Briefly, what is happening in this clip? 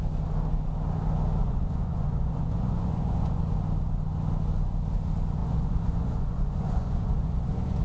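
Fuel-injected Chrysler 440 cubic-inch (7.2 L) V8 of a 1974 Jensen Interceptor Mk3 pulling steadily up a mountain grade, a deep, even throb with no revving.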